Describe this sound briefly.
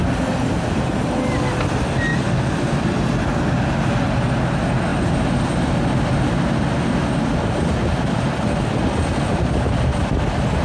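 Large Liebherr R 974 crawler excavator's diesel engine and hydraulics working hard through a dig-and-load cycle.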